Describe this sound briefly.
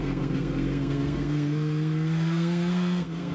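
Chevrolet Opala race car engine running hard at high revs, its pitch sagging and climbing again several times.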